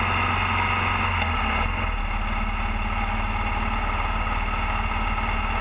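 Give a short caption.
Motorcycle engine running at a steady cruising speed, mixed with wind rushing past the camera.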